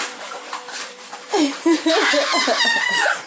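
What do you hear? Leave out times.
Water splashing in a paddling pool.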